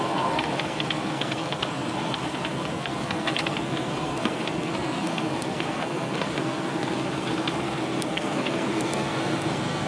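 Steady engine and road noise heard inside a moving vehicle's cabin, with an irregular patter of small ticks from precipitation striking the windshield and roof.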